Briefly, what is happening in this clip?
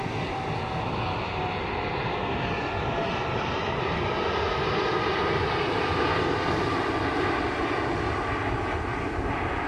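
Airliner passing low overhead near the airport.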